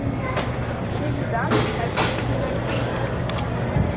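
Store background: a steady low hum, a few short clicks and knocks from the phone being handled, and faint voices in the distance.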